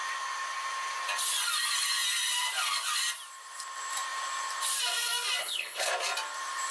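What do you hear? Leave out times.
Metalwork on a steel loader bucket.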